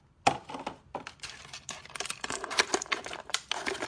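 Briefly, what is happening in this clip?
Hands handling and opening a small cardboard box: scattered taps, scrapes and a few sharp clicks.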